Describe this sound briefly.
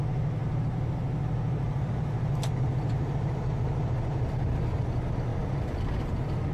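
Semi truck's diesel engine droning steadily at highway speed, heard from inside the cab along with tyre and road noise.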